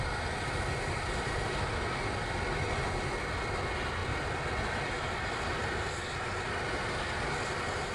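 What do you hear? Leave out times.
Boeing 747 freighter's four jet engines at takeoff thrust during the takeoff roll and climb-out: a loud, steady roar with a faint high whine running through it.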